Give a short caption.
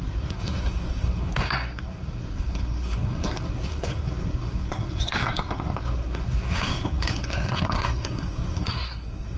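Metal tongs clinking and knocking against metal ingot moulds and freshly cast aluminium ingots as the ingots are lifted out and set down: about a dozen scattered sharp clinks.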